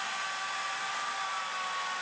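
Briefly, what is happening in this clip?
Kubota compact tractor's diesel engine running steadily under load while pulling a subsoiler shank through soft, wet ground.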